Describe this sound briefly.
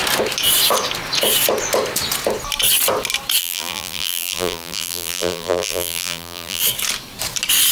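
Food frying in a pan while it is stirred: a utensil scrapes and knocks against the pan over a sizzle.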